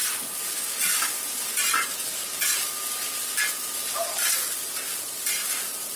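Pork lo mein (noodles, pork and vegetables in oil) sizzling on a steel discada, or cowboy wok, while being stirred and tossed for the final mix. The scraping strokes come about once a second over a steady frying hiss.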